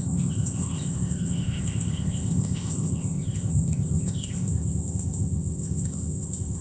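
Birds chirping and calling in short notes and brief gliding whistles, over a steady high-pitched whine and a low rumble.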